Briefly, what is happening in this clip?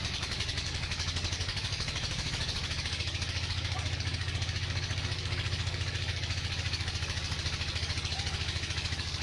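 Band sawmill sawing lengthwise through a large log, running steadily: a low drone from the machine's drive under the higher hiss of the blade in the wood.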